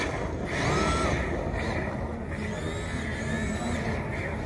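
Electric motors of RC drift cars whining, rising and falling in pitch several times as the cars speed up and ease off, over steady background noise.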